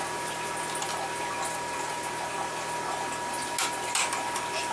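Two sharp clicks close together about four seconds in, as a flathead screwdriver pries open the plastic retaining notches on the Xbox 360's fan housing. A steady hiss with a faint high hum runs underneath.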